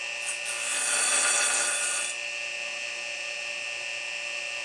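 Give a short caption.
Bench grinder running with a steady high whine, while the teeth of a sawmill bandsaw blade are touched to the wheel.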